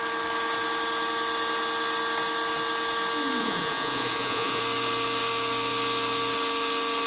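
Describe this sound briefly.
Battery-powered tubular roller-shade motors switched on together.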